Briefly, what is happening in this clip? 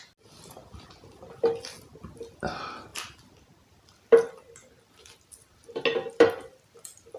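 Close-miked eating sounds: roast turkey meat pulled apart by hand and chewed, a run of short wet clicks, lip smacks and squelches.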